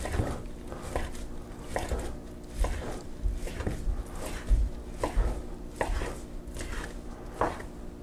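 Chef's knife chopping raw beef on a wooden cutting board: faint, steady knife strikes about two to three a second, with one louder strike near the end.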